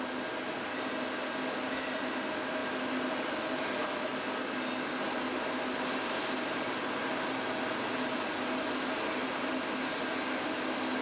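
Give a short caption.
Mazak Integrex 200SY CNC turning centre running a program.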